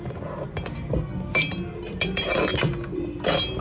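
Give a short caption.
Kitchen cleaver clinking and knocking as it is worked against a mud crab's shell: a string of separate sharp metallic knocks, some ringing briefly.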